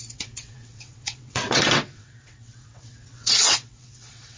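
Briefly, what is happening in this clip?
Fabric being torn by hand into strips.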